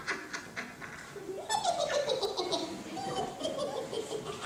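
A high-pitched voice cackling with laughter in quick, repeated pulses, each bout sliding down in pitch; a longer bout starts a little under two seconds in and another follows near the end.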